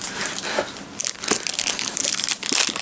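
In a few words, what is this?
plastic bag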